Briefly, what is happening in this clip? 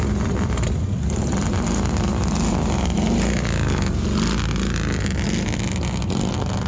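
Engines of a line of cruiser and touring motorcycles rumbling as they ride slowly past in procession.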